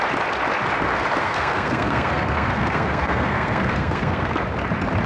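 Theatre audience applauding steadily, tailing off near the end.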